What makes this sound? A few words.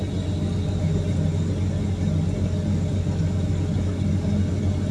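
refrigerator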